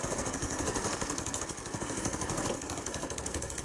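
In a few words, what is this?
go-kart engine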